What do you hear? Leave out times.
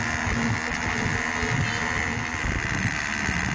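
Small electric motor of a battery-powered Lego Duplo toy train running with a steady whine, close by, with a fast, continuous rattle of its wheels on the plastic track.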